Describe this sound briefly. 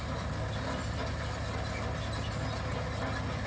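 Groundnut combine harvester running steadily as it picks up windrowed groundnut plants: a loud, even engine hum under the noise of its pickup drum and threshing works.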